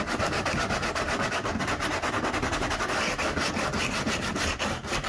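Folded 100-grit sandpaper rubbed by hand in rapid back-and-forth strokes over the cut edge of a hatch hole in a plastic kayak hull, smoothing off the ridge of plastic melted by the hot-knife cut.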